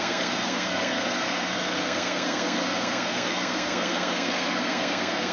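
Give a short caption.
Hud-Son Oscar 52 portable bandsaw mill running loud and steady, its engine droning while the band blade saws through an oak log.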